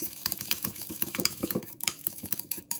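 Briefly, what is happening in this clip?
Pork and ginger being stirred vigorously in a stainless steel bowl, working the soy-sauce marinade into the meat: a utensil rapidly scrapes and clicks against the metal sides.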